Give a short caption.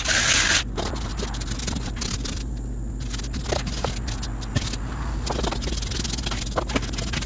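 Stiff nylon and boar-bristle brush scrubbing rough log faces to clear leftover cement, in quick back-and-forth strokes with short breaks between them.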